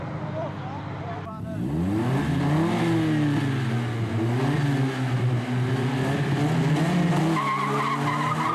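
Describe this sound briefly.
Car engine accelerating hard from a launch, its pitch climbing and dropping several times as it shifts up through the gears.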